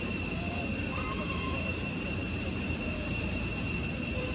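Steady high-pitched drone of insects in two unbroken tones, with a low rumble underneath.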